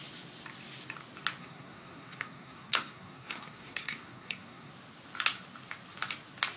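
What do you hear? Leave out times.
Small, irregular clicks and taps of a metal spudger prying around the edge of an iPod Touch, working its glass digitizer loose from its clips, over a faint low hum.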